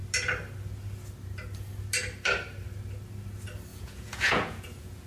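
A few sharp metallic clicks and clinks as steel tie rod parts are handled and fitted in a bench vise, over a faint steady hum.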